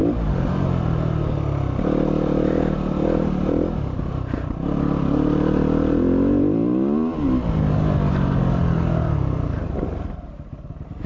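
Single-cylinder off-road motorcycle engine being ridden over a dirt trail, its revs rising and falling repeatedly with the throttle. The level drops as the throttle closes about ten seconds in. A few sharp knocks and clatters come through from the rough ground.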